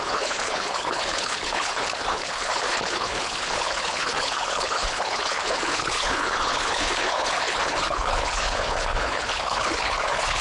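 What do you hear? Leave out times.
Steady wash of water moving along a paddleboard as it glides across a lake, with irregular low wind rumble on the microphone.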